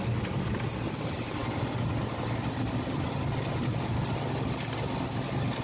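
Car engine idling, a steady low rumble heard from inside the cabin with the driver's window open, with a few faint clicks.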